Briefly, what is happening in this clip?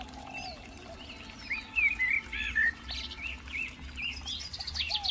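Several songbirds chirping and calling.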